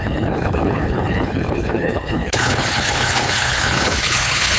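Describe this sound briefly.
Boat engine running under way, with wind on the microphone.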